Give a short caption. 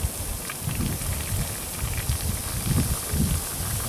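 Krot drain cleaner fizzing and crackling as it reacts inside a car heater core, with irregular low rumbles underneath.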